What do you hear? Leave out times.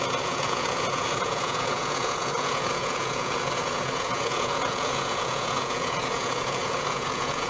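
Propane hand torch on a disposable propane cylinder burning with a steady hiss while it shrinks heat-shrink tubing over a battery cable lug.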